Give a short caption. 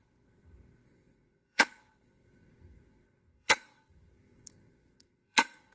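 Soloed snap-and-snare drum bus of a beat playing back.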